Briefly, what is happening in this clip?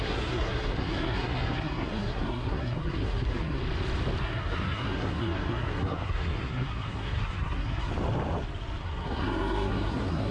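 Honda Super Cub C125's single-cylinder four-stroke engine and exhaust running steadily under way.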